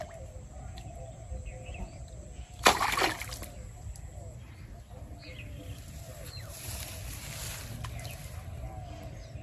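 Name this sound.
water splash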